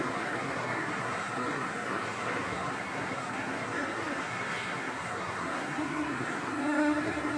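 Steady drone of machinery and ventilation in a large woodworking factory hall, with a low hum that swells and fades a couple of times.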